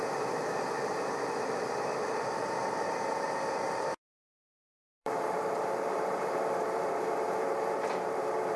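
TOS SN63B lathe running under load while a square carbide insert cuts metal on a large workpiece, at about 2 mm depth of cut and 0.22 mm per revolution feed: a steady machine hum with several level tones and a cutting hiss. About four seconds in, the sound cuts out completely for about a second, then resumes unchanged.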